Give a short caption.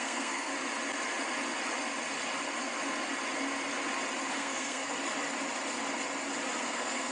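A centre lathe running with its chuck and workpiece spinning.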